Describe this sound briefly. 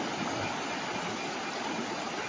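Steady rushing of water flowing in a shallow, rocky stream.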